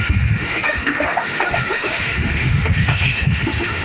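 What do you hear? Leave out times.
Passenger train running at speed, heard from an open coach window: a steady, uneven low rumble of the running train with a constant hiss of rushing air.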